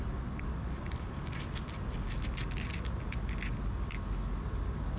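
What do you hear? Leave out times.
A cat crunching dry kibble.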